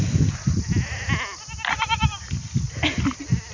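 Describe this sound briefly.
Goats in a grazing flock bleating.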